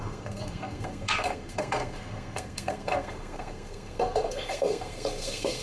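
Light knocks and clinks of an earthenware chitoi pitha mould and its clay lid as rice batter is ladled in and the lid is set on, with a brief hiss near the end.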